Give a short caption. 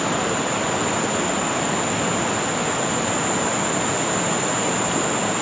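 Steady rush of flowing river water, with a continuous high insect trill over it.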